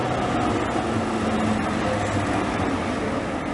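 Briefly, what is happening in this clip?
Green Basel BVB tram running on the street track as it pulls in close, its wheels and motors making a steady running noise.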